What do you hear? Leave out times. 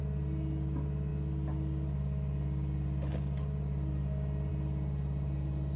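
Cat 262D skid steer's diesel engine running steadily under load.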